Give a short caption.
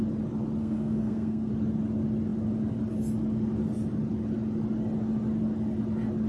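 A steady low hum with a strong even tone, over which come a few faint, brief scratches of a marker pen drawing on cardstock.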